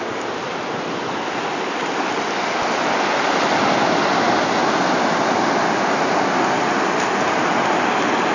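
Ocean surf breaking and washing up a sandy beach: a steady rushing hiss that grows a little louder about two seconds in.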